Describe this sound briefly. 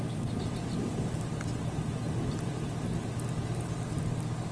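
Steady low rumbling noise with a few faint ticks scattered through it.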